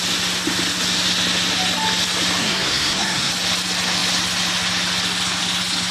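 Hot sugar syrup poured into roasted semolina in a large kadhai, hissing and sizzling loudly as it boils off in a rush of steam.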